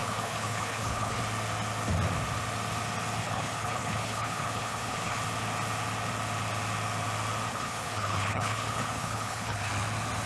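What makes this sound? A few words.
tractor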